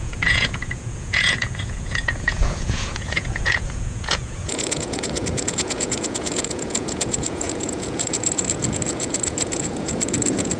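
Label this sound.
jack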